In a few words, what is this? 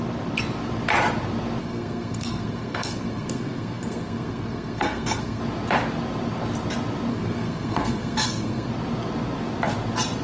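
knife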